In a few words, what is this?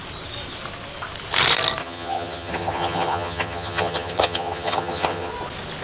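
eggs clattering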